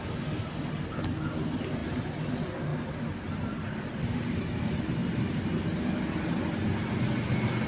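Steady low rumble of road traffic, with a few faint ticks in the first half.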